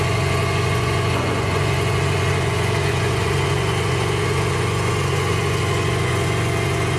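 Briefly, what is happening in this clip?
Yamaha XJ6N's 600 cc inline-four engine idling steadily.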